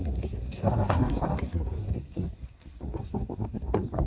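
Diwali firecrackers going off: a dense run of sharp crackles and pops, thickest about a second in and again near the end.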